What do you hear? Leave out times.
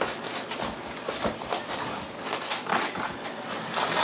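Metal measuring spoons clinking and scraping while granulated garlic is spooned into a plastic container, with scattered light clicks and knocks of spice jars and lids set down on a wooden counter.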